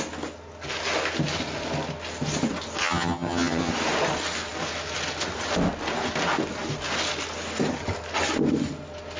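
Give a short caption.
Cardboard box being opened and unpacked by hand: an irregular run of cardboard rustling and scraping and plastic wrap crinkling, with a few sharp knocks.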